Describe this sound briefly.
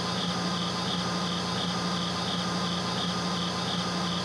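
Crickets chirping steadily in a fast, even pulse over a constant low hum.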